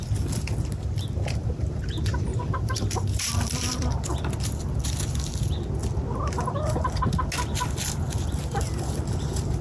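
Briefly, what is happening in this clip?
Chickens clucking softly while foraging.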